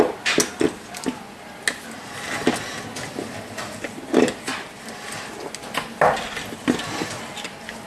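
Scattered light clicks and taps of small hand tools and plastic drill-housing parts being handled on a workbench, with a brief scrape about halfway through.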